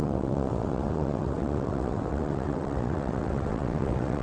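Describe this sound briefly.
Pacific Ocean surf breaking on a sandy beach: a steady low rumble of waves.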